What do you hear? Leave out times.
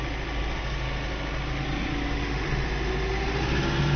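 John Deere 4052R compact tractor's diesel engine running steadily, heard from inside the cab as the tractor drives and turns across the field.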